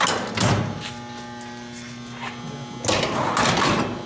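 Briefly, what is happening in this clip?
Air tool on a black air hose run in several short bursts.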